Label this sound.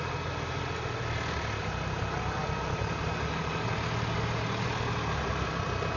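truck engine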